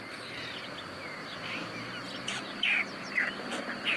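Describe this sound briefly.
Birds chirping.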